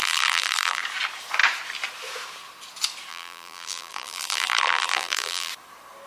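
Notebook paper rustling and flapping as pages are flipped and handled, in two bursts with a single sharp tap about one and a half seconds in; it cuts off suddenly about five and a half seconds in.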